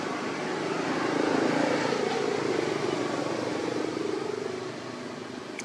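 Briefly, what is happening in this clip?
A passing engine in the background.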